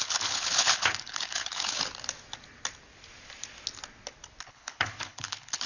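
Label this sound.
plastic wrapper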